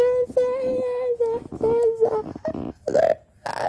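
A person's voice holding one steady high note in several short stretches, then a few short rough vocal sounds near the end.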